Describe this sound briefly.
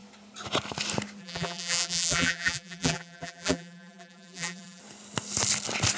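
Kitchen handling noises while a sandwich is put together: scattered knocks, clicks and rustles.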